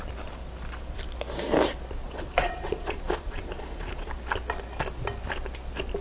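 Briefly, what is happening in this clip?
Close-miked chewing and biting: a person eating dumplings and rice cakes from a spicy dumpling soup, a dense run of small mouth clicks.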